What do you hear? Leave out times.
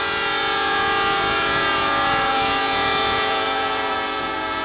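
Locomotive warning horn blowing the grade-crossing signal: two long blasts, a short one and a final long blast whose pitch drops as the train passes. After it comes the rumble and clickety-clack of the train's wheels on the rails as the steam locomotive and coaches roll by.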